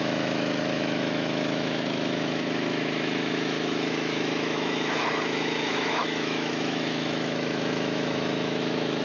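Old Yamaha EF1000 non-inverter generator running at a steady governed speed while powering a Ridgid shop vacuum, its engine hum blending with the vacuum's motor whine. A light knock or two about halfway through.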